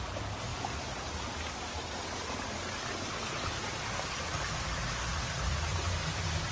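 Mountain stream rushing: a steady, even noise of running water.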